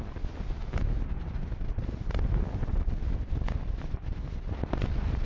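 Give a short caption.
Loud, dense rumbling noise, heaviest in the low end.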